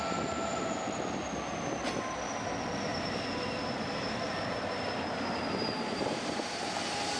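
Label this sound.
diesel locomotive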